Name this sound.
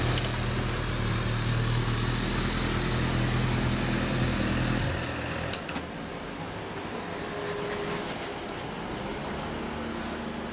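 motorcycle engine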